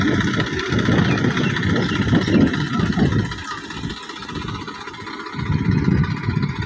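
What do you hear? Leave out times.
New Holland 3630 tractor's diesel engine running under load as it drags dry palm fronds.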